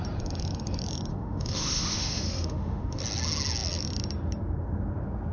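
Spinning reel being cranked to retrieve a jerkbait: a fast mechanical clicking of the reel's gears and handle, in three spells of about a second each with short pauses between.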